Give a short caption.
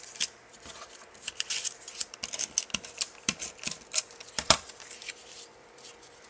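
Cardstock and paper card pieces being handled and set down on a cutting mat: a busy run of short crackly clicks and rustles.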